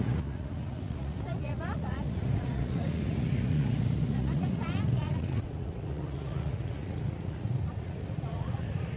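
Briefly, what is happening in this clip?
Busy street-market ambience: motorbike engines running and passing, swelling and fading, with people talking in the background.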